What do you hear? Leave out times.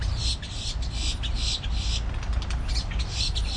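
Boat-tailed grackles calling: long runs of rapid, harsh clicking notes, with a few short upslurred whistles in between. A steady low rumble runs underneath.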